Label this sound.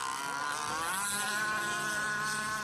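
RC boat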